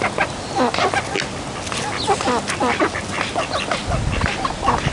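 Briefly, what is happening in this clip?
A group of mallard and domestic ducks giving a run of short quacks and soft chatter.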